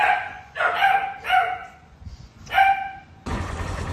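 Puppies barking in short, high yaps, four of them about a second apart. A little past halfway the sound switches to a Polaris Ranger utility vehicle's engine idling in a steady low rumble.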